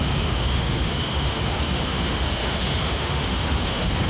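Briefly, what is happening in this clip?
Heavy rain falling steadily: an even hiss with a low rumble beneath it.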